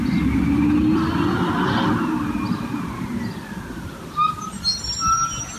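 A vehicle going by at a distance, its sound swelling and then fading over a few seconds with a slowly rising and falling pitch. Birds chirp in short calls in the second half.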